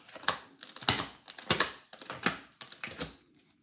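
A tarot deck being shuffled by hand: a run of light, papery card swishes and taps, about two a second, that stops a little after three seconds in.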